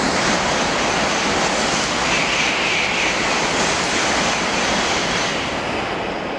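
N700-series Shinkansen passing through the station at full line speed (up to 300 km/h): a loud rushing roar of air and wheels on rail that holds steady for about five seconds while the cars sweep by, then starts to fade near the end.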